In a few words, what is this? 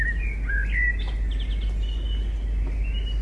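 songbird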